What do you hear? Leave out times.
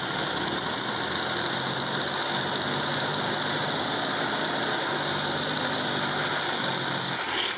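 Ransomes Antelope Mk1 mower's 98cc two-stroke single-cylinder engine catching abruptly and running loud and steady, held at full throttle by hand because it will not idle.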